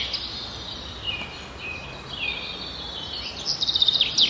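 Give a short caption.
Songbirds singing.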